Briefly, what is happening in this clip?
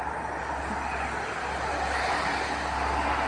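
A road vehicle going past.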